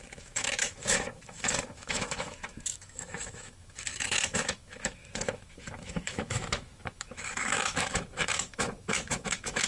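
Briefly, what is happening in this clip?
Paper being worked by hand.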